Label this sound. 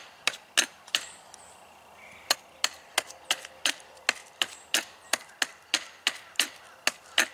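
axe chopping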